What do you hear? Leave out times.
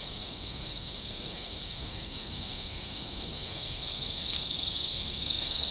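Rainforest insect chorus.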